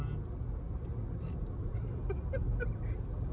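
Steady low road and engine rumble inside a moving car's cabin. A brief bit of speech comes just at the start and faint scattered voice sounds follow.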